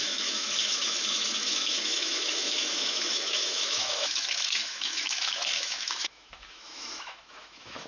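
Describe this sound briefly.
Kitchen tap running into a ceramic farmhouse sink while hands are rinsed under the stream.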